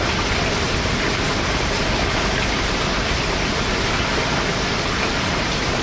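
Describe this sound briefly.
Waterfall rushing: a steady, unbroken wash of falling water.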